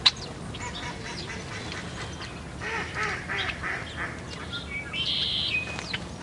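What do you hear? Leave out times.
Songbirds calling at a seed feeder: harsh, buzzy call notes in a few short bouts.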